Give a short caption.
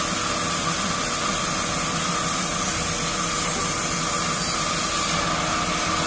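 Horizontal band sawmill cutting through a heavy log block. It makes a steady, even hiss with a few held tones underneath.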